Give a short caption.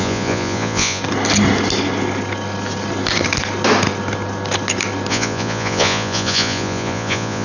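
Irregular small sharp clicks and light scraping as a small screwdriver and the metal internals are worked against the plastic body of a Campagnolo bicycle shifter being taken apart by hand, with brief spells of handling rustle.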